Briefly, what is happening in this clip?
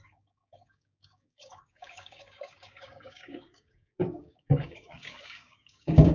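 Water splashing and dripping as blanched pork pieces are rinsed and handled in a basin.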